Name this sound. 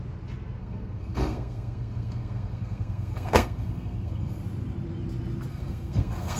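handling noise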